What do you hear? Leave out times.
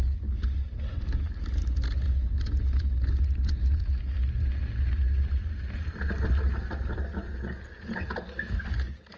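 Mountain bike ridden fast down a dirt forest trail: heavy wind rumble on the microphone, tyre noise on dirt, and frequent sharp knocks and rattles from the bike over roots and rocks.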